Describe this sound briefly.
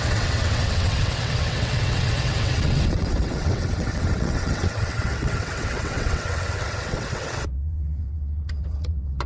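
Ford F-250 pickup engine idling steadily, heard close at the open engine bay.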